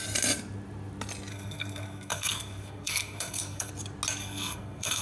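Stainless steel mixer-grinder jar and bowl clinking and scraping as wet paste is scraped out of the jar into the bowl. From about two seconds in comes a quick, irregular run of sharp metallic taps.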